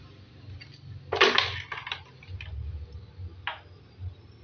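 Objects being handled off-screen: a short clatter about one and a half seconds in, then a few light clicks.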